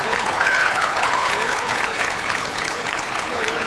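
Audience applause with voices mixed in, loud and steady, then cut off abruptly with a click just before the end as the videotape recording stops.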